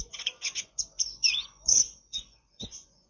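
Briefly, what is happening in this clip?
Male Van Hasselt's sunbird (konin, 'kolibri ninja') singing a fast, chattering run of high-pitched chips mixed with short rising and falling notes, almost without pause.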